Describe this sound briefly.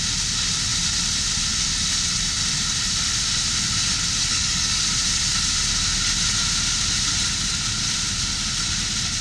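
Dump truck running steadily as it tips a load of rock from its raised bed.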